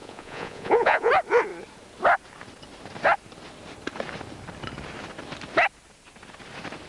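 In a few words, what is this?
dog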